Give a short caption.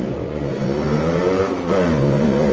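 Yamaha RX100's two-stroke single-cylinder engine pulling through the gears.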